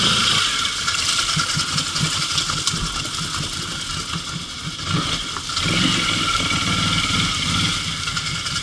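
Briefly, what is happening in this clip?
A Can-Am ATV's engine running steadily as the quad rides through shallow water, with splashing and some rattling and scraping over the trail.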